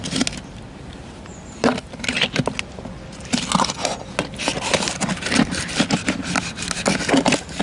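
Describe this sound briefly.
Knife blade scraping and clicking against the shell of a large freshwater pearl mussel as it is worked into the gap to pry the shell open. Irregular sharp clicks and short scrapes.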